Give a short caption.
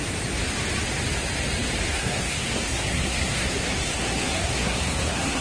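Steady rush of fountain water: jets splashing and water spilling over a stone basin rim.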